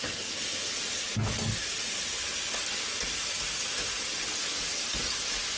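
Beef fillet medallions and mushrooms searing in a frying pan, a steady sizzle. One loud knock comes about one and a half seconds in, with a few light clicks after it.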